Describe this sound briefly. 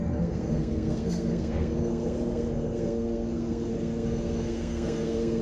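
Optare Solo bus's diesel engine running at steady revs, heard inside the passenger saloon as a constant hum over low rumble.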